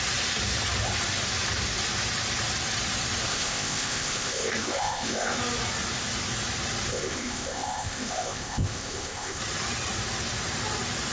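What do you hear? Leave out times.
Chopped meat sizzling in a hot wok while a spatula scrapes and taps against the pan as it is stir-fried.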